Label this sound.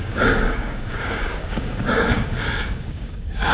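breathing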